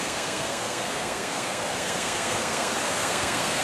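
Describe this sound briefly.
Sea surf breaking and washing over a rocky shore.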